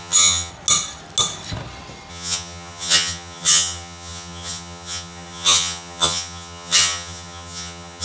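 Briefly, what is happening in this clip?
A spoon stirring diced tomato, bell pepper and spinach in a glass bowl, clinking sharply against the glass about fifteen times at uneven intervals, with a soft squish of the vegetables between clinks. A faint steady hum lies underneath.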